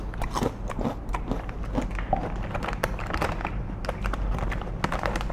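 Close-up crunching of a potato chip being bitten and chewed, a run of faint, irregular crunches.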